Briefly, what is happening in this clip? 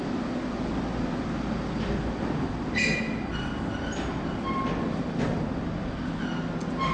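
New York City subway train running on the tracks with a steady low rumble.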